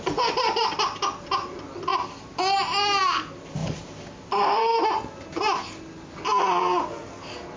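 Baby laughing and squealing in a string of short high-pitched bursts, with babbling in between.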